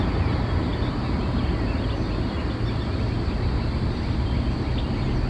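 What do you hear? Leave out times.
Evening outdoor ambience by the tracks: a steady low rumble with many faint, small chirps scattered over it, from birds or insects.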